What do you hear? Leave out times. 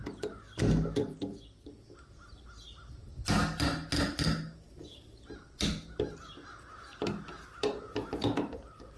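Rusty steel screws being turned out of an old airgun's wooden grip with a screwdriver bit: they creak and squeak as they turn, broken by sharp metallic clicks and knocks of the tool now and then.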